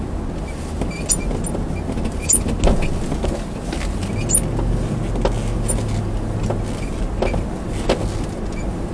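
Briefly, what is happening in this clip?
Lexus GX460 driving over rutted beach sand, heard from inside the cabin: a steady low engine and road rumble with frequent small clicks and rattles.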